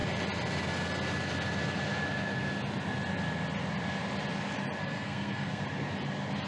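Steady engine drone of harvest machinery, a tractor and a combine harvester at work, with a faint high whine held over it. The level eases off slightly over the seconds.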